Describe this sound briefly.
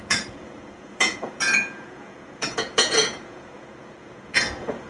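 Ceramic mugs and glassware clinking and knocking against each other and the shelf as they are moved about in a kitchen cupboard. There are about half a dozen sharp clinks, some with a short ring.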